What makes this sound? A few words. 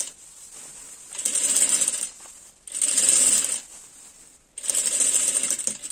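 sewing machine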